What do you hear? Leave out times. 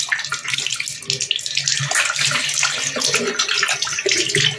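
A bathroom sink tap is turned on, and water runs and splashes into the ceramic basin as hands are washed under the stream.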